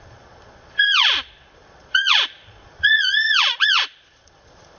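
Four high, squealing cow-elk mews, each falling steeply in pitch. The third wavers before it drops, and the last follows it closely.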